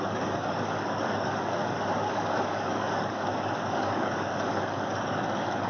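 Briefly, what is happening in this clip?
Preet 987 self-propelled combine harvester running under load while harvesting standing grain: a loud, steady engine and machinery drone that holds level throughout.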